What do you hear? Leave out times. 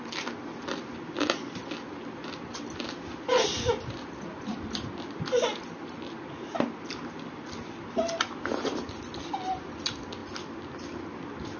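Eating by hand: fingers mixing and scooping rice on a steel plate, with wet chewing and lip-smacking clicks. Several short squeaky whines are scattered through it.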